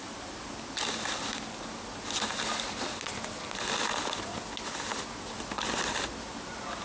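Several bursts of crinkly rustling and crackling, the first about a second in and the busiest in the middle, with faint room hiss between them.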